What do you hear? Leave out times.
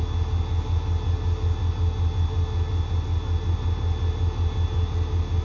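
Diesel locomotive's engine idling steadily at close range: a deep, evenly pulsing throb with a steady higher whine above it.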